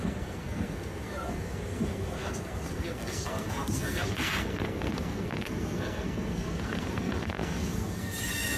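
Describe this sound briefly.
A first-generation diesel multiple unit heard from on board while running, with a steady low rumble of engine and wheels on rail.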